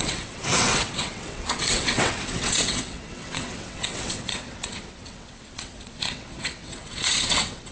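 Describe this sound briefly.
Glossy slime being poked and squeezed by fingers, making irregular soft clicks, pops and crackles as air pockets in it burst.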